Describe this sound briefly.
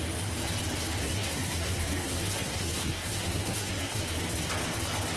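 Pontiac 428 V8, bored .030 over, idling steadily.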